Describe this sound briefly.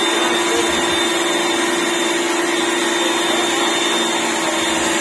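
Electric pressure washer running steadily, its motor humming under the hiss of the water jet as it blasts moss off concrete steps.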